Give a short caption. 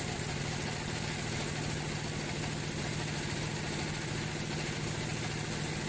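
Band sawmill running steadily as its blade cuts lengthwise through a teak log: a constant mechanical drone with a strong low hum.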